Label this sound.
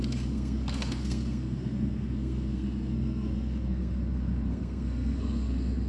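excavator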